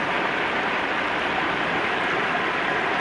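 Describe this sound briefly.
River water spilling over a low weir and running through shallows over stones, a steady, unchanging rush of water.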